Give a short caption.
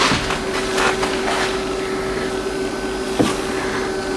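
Rustles and a few light knocks of handling and movement inside a small car cabin, over a steady hum.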